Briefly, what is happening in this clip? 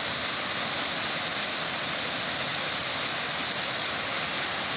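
Waterfall pouring over rock ledges and splashing into a pool below: a steady, unbroken rush of water.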